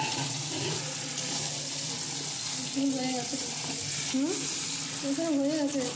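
Mutton kosha frying in a metal kadai, sizzling steadily as it is stirred and turned with metal utensils.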